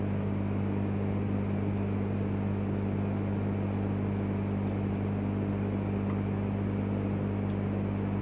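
Steady low mains hum with a faint hiss, from a hand-wound power transformer running under test, loaded by a 20 W halogen bulb on its 6 V heater winding.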